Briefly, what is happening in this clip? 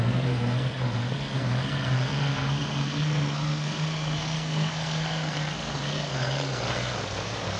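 Heavy diesel super stock pulling tractor's engine running at full power under load during a pull, black-smoking.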